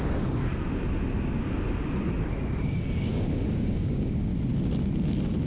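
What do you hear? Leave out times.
Wind buffeting an action camera's microphone on a paraglider in flight: a loud, steady rumble of airflow, its tone shifting abruptly a few times.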